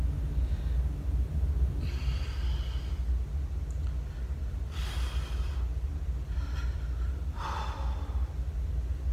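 A man breathing hard through the strain of holding a plank, with slow, heavy breaths in and out about every two to three seconds. A steady low hum runs underneath.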